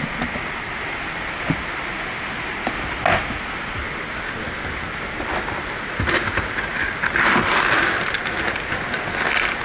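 A single sharp knock about three seconds in, then soft, intermittent rustling and shuffling.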